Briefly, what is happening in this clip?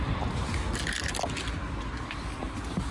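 Getting into a Honda Civic Type R EP3 to try to start it: knocks and sharp clicks from the door and cabin, with keys jangling.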